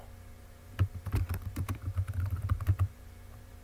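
Typing on a computer keyboard: a quick run of keystrokes lasting about two seconds, then a pause.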